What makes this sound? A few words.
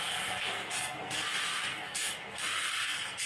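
sawmill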